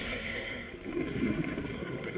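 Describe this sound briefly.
Scuba diver's regulator breathing underwater: hissing inhalations alternate with longer stretches of rumbling exhaled bubbles, in several slow breath cycles.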